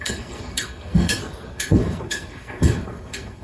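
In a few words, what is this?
chainsaw handling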